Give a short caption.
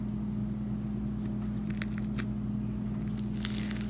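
Clay-based butter slime being poked, pressed and stretched by hand: soft squishing with small pops and clicks, and brief tearing sounds as it is pulled apart. A steady low hum underneath.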